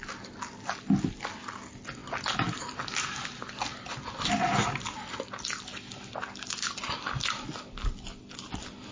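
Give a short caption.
Close-miked chewing of food, with many sharp, irregular crackly clicks and wet mouth sounds.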